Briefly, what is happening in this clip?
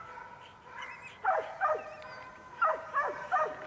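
Dog barking in repeated bursts of several quick barks, with short pauses between the bursts.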